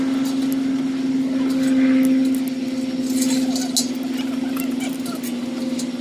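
Dry kindling rustling and crackling as it is handled in a steel fire bowl, with one sharp click about four seconds in. A steady low mechanical hum runs underneath throughout.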